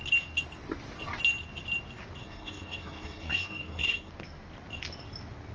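A small bell jingling in short rings, again and again, as a cat plays and paws, with sharp clicks and taps among the rings.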